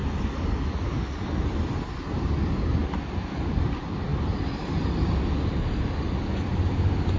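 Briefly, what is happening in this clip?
City road traffic.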